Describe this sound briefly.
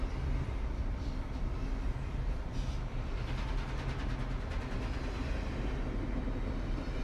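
BNSF freight train rolling past: a steady rumble and clatter of the cars on the rails.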